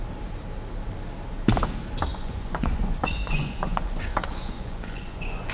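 Table tennis rally: a quick run of sharp ball clicks off rackets and the table over about three seconds, with a few short high squeaks in between.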